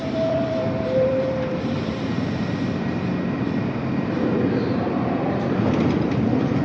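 Subway train running with a steady rumble and rail noise. Near the start a two-note falling chime sounds, the second note held longer.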